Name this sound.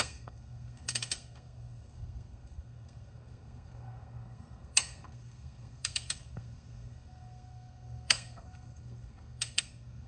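torque wrench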